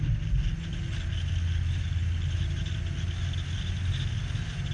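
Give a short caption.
Car driving along a city street: a low engine rumble with tyre and road noise that builds as the car picks up speed, and two brief thumps.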